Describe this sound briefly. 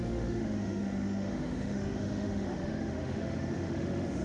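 Engine of a Polaris off-road vehicle running under way, heard from on board, its pitch dipping and climbing again several times as the throttle eases and opens.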